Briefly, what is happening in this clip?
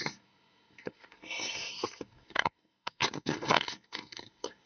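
Irregular clicks, taps and short rustles of a hand handling a phone right at its microphone.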